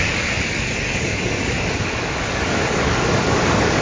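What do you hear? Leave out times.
Small waves breaking and washing over a shingle beach of flat, rounded stones.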